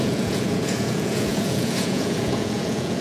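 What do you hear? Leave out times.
Braising vegetables and tomato paste sizzling in a stainless steel pot as they are stirred with a wooden spoon, with a steady crackle. The red wine has cooked off completely, so the pot has started frying again.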